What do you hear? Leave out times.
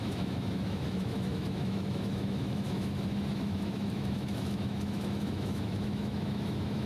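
Cabin noise of an Embraer E190 airliner taxiing: the twin turbofan engines and cabin air run at low taxi power as a steady, even rumble with a constant low hum.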